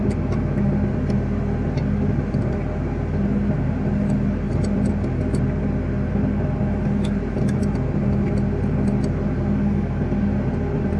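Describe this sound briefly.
An engine running at a steady speed, a constant low drone, with a few light metallic clicks of a spanner on a belt tensioner pulley scattered through it.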